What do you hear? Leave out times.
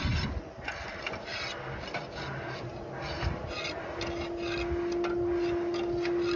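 Clay roof tiles being handled and laid: repeated scraping of tile against tile.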